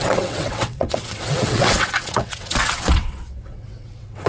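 Diamond painting kit packaging crinkling and rustling as it is handled and opened, with scattered clicks and a thump about three seconds in.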